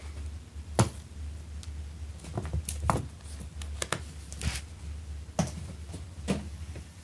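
Soft, scattered taps and thumps of a kitten pouncing on and batting at a feather wand toy on carpet, about seven in all at uneven intervals, over a low steady hum.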